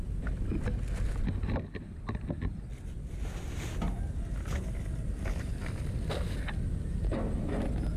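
Wind buffeting the action camera's microphone as a steady low rumble, with repeated knocks and rustles of handling as a food container and plastic bags are set down on the dirt.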